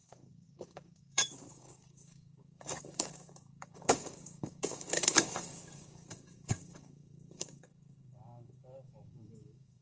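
A dodos palm chisel on a pole striking and cutting into the base of oil palm fronds: a run of sharp knocks and cracks, densest and loudest about four and a half seconds in, over a low steady hum.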